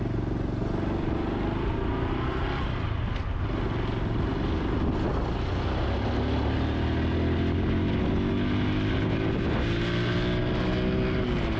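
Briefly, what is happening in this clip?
Honda Super Cub C125's single-cylinder four-stroke engine running on the road, its pitch rising and falling with the throttle.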